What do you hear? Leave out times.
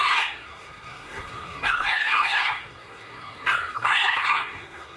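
Dog barking at a running cordless stick vacuum.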